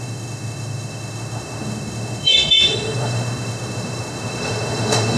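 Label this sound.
vehicle horn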